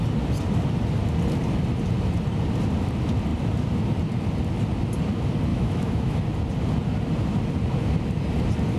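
Steady cabin noise inside an Airbus A320-200 descending on approach to land: a loud, even low rumble of the engines and rushing air, with a faint steady hum.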